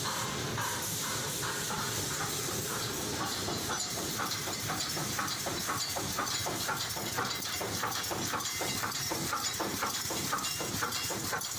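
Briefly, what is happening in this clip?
DP-AW-1200H automatic pneumatic chicken cage mesh welding machine running: a rapid, regular clatter of feed and weld strokes over a steady hiss.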